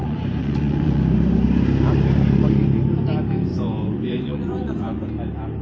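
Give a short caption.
A car passing close by.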